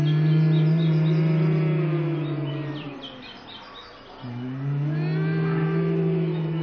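Low male chanting: one long held note, then after a breath about a second long a second held note of the same pitch, each lasting about three seconds.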